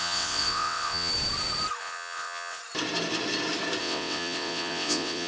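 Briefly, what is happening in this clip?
Band saw with a 1/4-inch, 6 TPI blade cutting curves through a 2x4, over a steady high whine.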